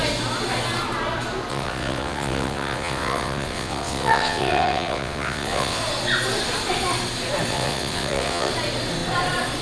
Ruifang Station, New Taipei City, Taiwan - in the train station platform
in the train station platform, Station Message Broadcast, Construction noise, Child